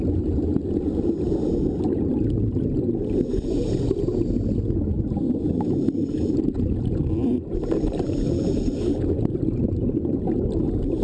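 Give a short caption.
Muffled underwater sound on a scuba dive: a steady low rumble.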